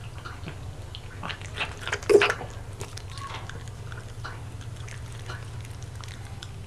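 West Highland terrier biting and chewing grilled lamb off a wooden skewer, close to the microphone: soft scattered chewing clicks, with a run of louder bites about one to two seconds in. A faint steady hum sits underneath.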